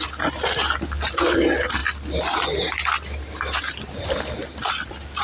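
Footsteps crunching on a wet gravel-and-dirt hiking trail at a walking pace.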